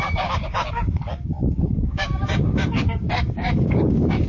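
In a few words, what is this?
goose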